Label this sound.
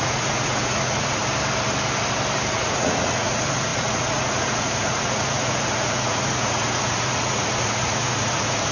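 street traffic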